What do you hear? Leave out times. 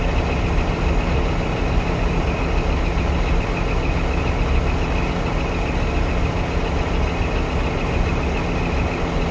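Scania P380 truck's inline-six diesel engine idling steadily.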